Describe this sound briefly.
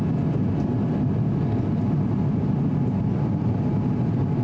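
Steady cabin noise inside an Airbus A350-900 in flight: the low roar of its Rolls-Royce Trent XWB turbofan engines and the airflow, with a few faint steady tones above it.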